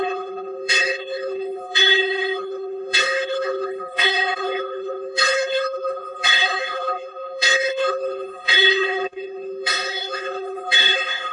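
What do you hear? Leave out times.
A single swinging bronze church bell being rung.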